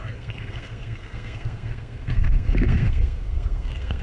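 Water lapping and wind buffeting a camera held at the water's surface, with a louder bout of splashing and handling rumble about two and a half seconds in.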